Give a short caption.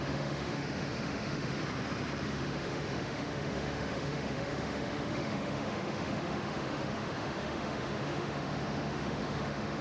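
Steady drone of a de Havilland Chipmunk's piston engine and propeller in cruising flight, heard from inside the cockpit, with air rushing past.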